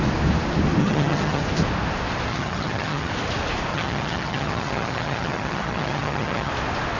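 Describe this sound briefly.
Steady heavy rain falling on a pool and its screen enclosure.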